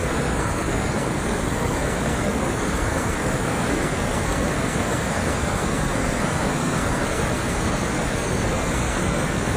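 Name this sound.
rushing noise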